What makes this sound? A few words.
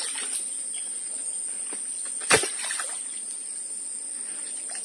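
wood knocking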